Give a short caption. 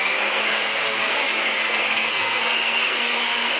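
A 30-year-old Osterizer blender running steadily at full power, crushing ice and frozen pineapple chunks in a liquid cocktail mix.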